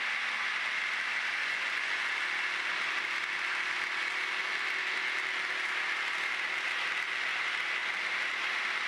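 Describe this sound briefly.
Piper PA-28 Warrior's four-cylinder Lycoming O-320 engine and propeller at full takeoff power during the takeoff roll: a loud, steady drone heard through the cockpit headset intercom feed.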